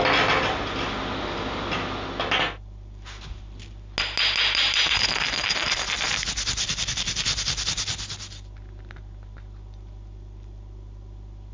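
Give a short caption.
Welding arc from a Decapower SYNMIG-200 multi-process inverter welder crackling in two bursts.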